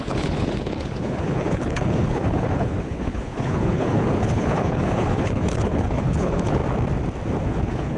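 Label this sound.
wind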